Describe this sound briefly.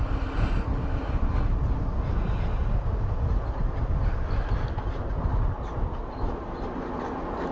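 Wind buffeting the microphone of a moving bicycle: a loud, uneven low rumble.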